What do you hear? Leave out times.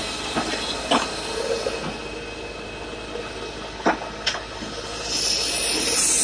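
Hakki Pilke 2X firewood processor running, a steady machine noise with split firewood pieces knocking and clattering as they come off the splitting wedge and ride the conveyor.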